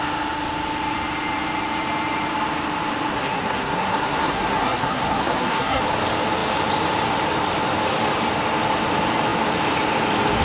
Im Untergrund des Marzilibades Bern
mit dem Techniker im Untergrund des Marzilibades, Reinigung und Umverteilung des Wassers für die Schwimmzonen
Bern, Schweiz, 10 June